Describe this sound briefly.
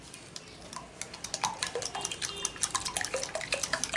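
Wire whisk beating raw egg batter in a glass bowl: a rapid run of light ticks and clinks of the wires against the glass, with the liquid sloshing.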